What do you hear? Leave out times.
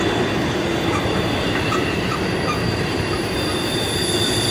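Intermodal freight train of flatcars loaded with highway trailers rolling past: a steady rumble of steel wheels on rail, with high-pitched wheel squeal that comes and goes.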